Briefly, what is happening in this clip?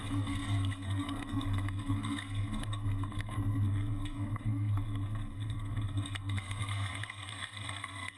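Renault Twingo R1 rally car's engine heard from inside the cabin, running hard at high revs on a special stage, the note rising and falling with throttle and gear changes, with a few brief drops where the driver lifts or shifts.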